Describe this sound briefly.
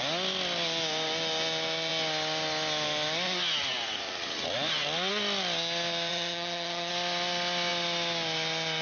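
STIHL MS251 two-stroke chainsaw running at high throttle while bucking a dead, barkless tree trunk into pieces.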